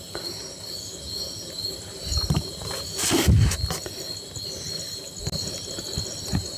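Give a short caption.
Insects chirping steadily in a continuous high pulsing trill, with scattered clicks and knocks from hand eating off a steel plate and handling a steel bowl.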